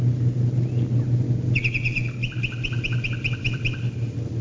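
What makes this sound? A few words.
nightingale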